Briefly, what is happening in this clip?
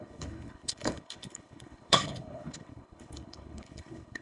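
Wooden spoon stirring a thick stew in an aluminium pan, with irregular knocks and scrapes against the pan's sides and bottom.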